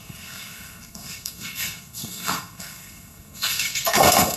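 Buttered cookie-crumb crust mixture handled and put by hand into a metal springform pan: a few faint handling sounds, then a louder, short rustling scatter about four seconds in.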